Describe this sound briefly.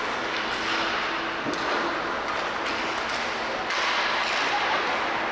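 Live ice hockey play: a steady scraping rush of skates on the ice, broken by several sharp knocks of sticks and puck, under a low steady hum.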